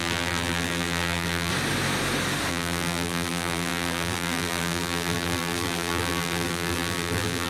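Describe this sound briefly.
Steady din of PCB recycling plant machinery running: a constant low hum under an even hiss, with no breaks.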